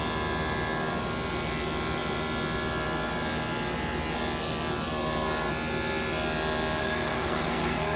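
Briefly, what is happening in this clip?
Corded electric dog-grooming clippers running with a steady buzz as they are worked through a dog's coat.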